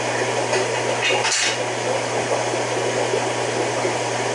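Brief metallic clinks from steel rack pieces being handled and squared for tack welding: one at the start and two close together about one and a half seconds in, the second a little longer. Under them runs a steady hum and hiss of running ventilation fans.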